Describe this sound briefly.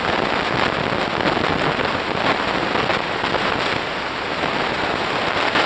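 Underwater noise picked up by a submerged camera.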